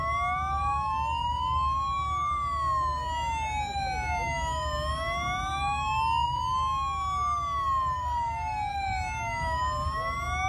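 Police escort sirens wailing, at least two of them out of step, each tone slowly rising and falling over a low rumble.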